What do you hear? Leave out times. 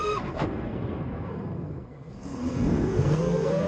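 FPV quadcopter's brushless motors whining, the pitch constantly rising and falling with the throttle.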